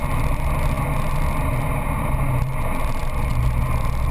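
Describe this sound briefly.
Peugeot 206 GTI S16's 2.0-litre 16-valve four-cylinder engine pulling at speed, heard from inside the cabin together with road and wind noise. The engine note holds fairly steady throughout.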